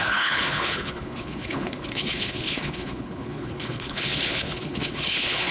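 A person's breathy yawn, with light crinkling of a paper-plate craft being handled; a second breathy stretch comes near the end.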